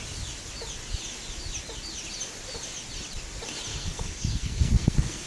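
Birds chirping in quick, repeated short falling notes. A few soft knocks come about four to four and a half seconds in.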